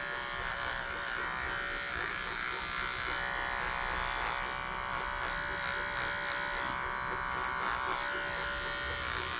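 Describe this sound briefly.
Electric dog-grooming clippers buzzing steadily as they shave a Newfoundland's paws.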